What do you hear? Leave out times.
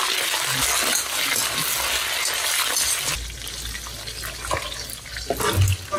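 Food sizzling as it fries in a hot pan, stirred with a spoon that clicks and scrapes against the pan.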